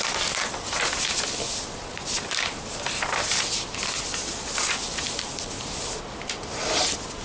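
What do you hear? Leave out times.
Paper being handled and creased by hand, with irregular rustles and sharp crinkles.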